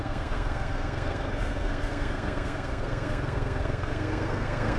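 Kawasaki KLR 650's single-cylinder engine running steadily as the bike rides along at trail pace, the revs easing off near the end.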